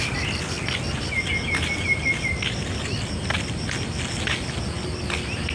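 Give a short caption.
Insects chirping in a steady, high, evenly pulsing rhythm.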